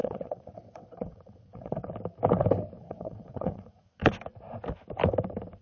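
Handling noise from the recording camera or phone being picked up and repositioned: irregular rubbing and rustling on the microphone, with two sharp knocks in the second half, louder than the speech around it.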